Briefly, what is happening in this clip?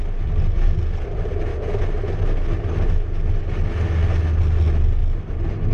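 Wind buffeting and road noise at highway speed, with a McLaren MP4-12C Spider's twin-turbo V8 running underneath, heard from a camera mounted on the outside of the open-top car.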